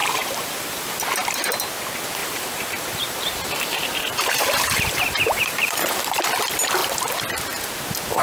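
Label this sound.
fish splash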